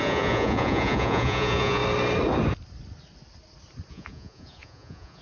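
Moped engine running steadily while riding, with wind rushing over the microphone. It cuts off abruptly about two and a half seconds in, leaving faint outdoor sound with a few light clicks.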